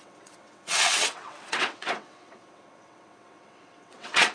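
Paper instruction sheets rustling as they are picked up and handled. There is a longer rustle about a second in, two quick ones around two seconds, and one more near the end.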